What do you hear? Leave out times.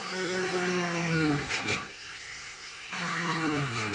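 Electric drill working into wood in about five runs, its motor pitch sagging under load each time.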